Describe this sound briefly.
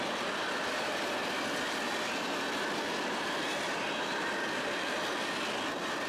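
Cars of a mixed CSX freight train rolling past on the rails: a steady, loud noise of steel wheels running over the track.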